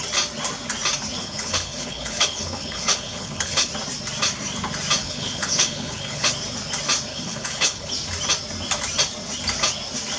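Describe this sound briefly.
Potter's wheel turning while wet clay is thrown on it by hand: a low hum with a run of quick, fairly even clicks.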